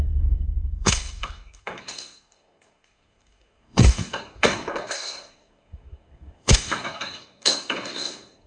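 GHK Glock 17 Gen3 gas blowback airsoft pistol with a steel slide firing four single shots about two and a half seconds apart. Each shot is a sharp pop of gas and slide recoil, followed by a few lighter clacks.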